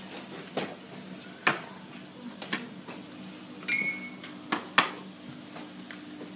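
Potter's wheel running with a faint low steady hum, under scattered sharp clicks and taps, about six in all, the loudest a little past four and a half seconds in. A brief high squeak comes about three and a half seconds in.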